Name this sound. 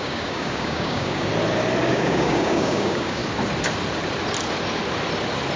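car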